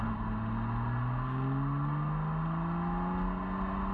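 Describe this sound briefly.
Porsche Cayman S flat-six engine at full effort on track, heard from inside the cabin.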